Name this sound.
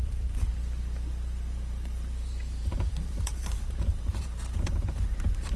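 handling noise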